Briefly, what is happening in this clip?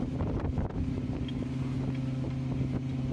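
Fire engine's diesel engine running steadily at a constant pitch, with wind noise on the microphone and occasional knocks.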